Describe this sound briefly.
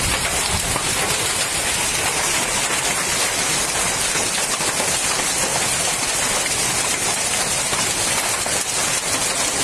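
Heavy rain mixed with hail falling steadily on open ground, an even, dense hiss.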